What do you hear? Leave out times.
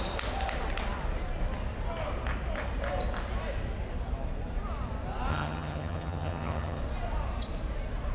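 Indoor basketball game in a gym: the ball dribbling and sneakers squeaking on the hardwood over steady crowd chatter in a large, echoing hall.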